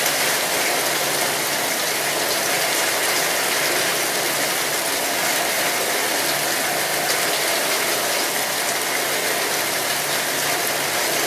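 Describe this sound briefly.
Heavy rain falling steadily: a loud, dense, even clatter of drops, with water pouring off the tiled roof eaves.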